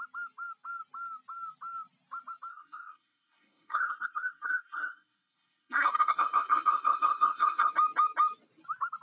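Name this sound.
zebra dove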